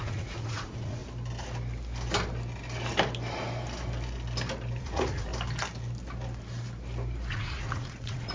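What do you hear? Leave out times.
A spoon stirring a thick, wet bean-and-corn soup in a pot: faint, irregular wet squelches and small scrapes against the pot, over a steady low hum.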